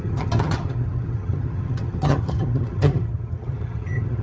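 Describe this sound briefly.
Steady low hum of kitchen equipment, with scattered clicks and knocks of a knife cutting a long sandwich loaf on a stainless steel counter.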